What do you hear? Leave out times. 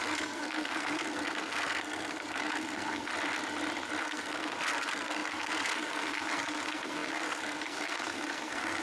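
Riding noise picked up by a bicycle-mounted rear camera on a road bike in motion.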